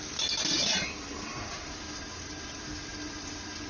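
Fat dripping onto hot charcoal and sizzling under grilling chicken, while a metal dome grill lid clatters into place just under half a second in. After the lid goes on, the sizzle continues more quietly.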